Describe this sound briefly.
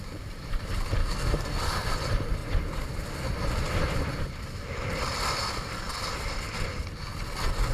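Skis hissing and scraping over groomed snow through a series of turns.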